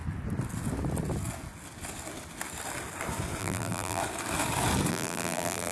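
Skateboard wheels rolling over rough asphalt, a steady rumble with hiss, with wind on the microphone. It grows louder over the last couple of seconds.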